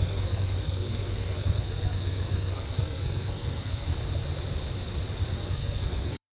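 Steady night chorus of crickets and other insects, a continuous high-pitched trill over a low steady hum. The sound cuts out suddenly about a second before the end and fades back in.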